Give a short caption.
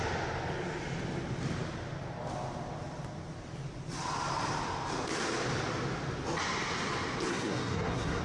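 Squash rally: the ball cracking off rackets and thudding against the court walls in quick, irregular strikes.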